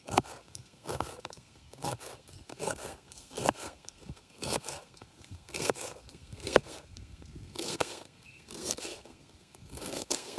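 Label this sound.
knife cutting cabbage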